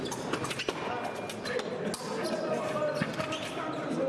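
Fencing hall ambience: scattered sharp clicks and knocks with voices talking in the background, all carrying the echo of a large hall.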